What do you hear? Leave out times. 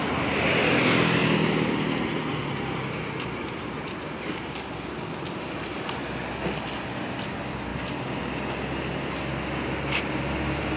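Road traffic passing on a street.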